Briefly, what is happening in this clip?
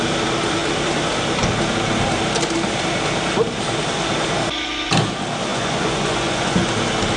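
Old milling machine running with its hydraulic table feed cycling: a steady machine hum as the table traverses.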